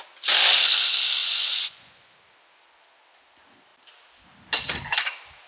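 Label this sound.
power ratchet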